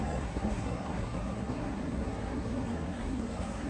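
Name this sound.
vehicle engine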